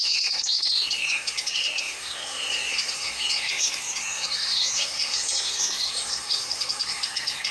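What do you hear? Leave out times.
Small birds singing and calling: many short chirps and whistled notes.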